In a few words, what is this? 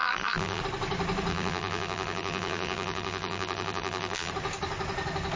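engine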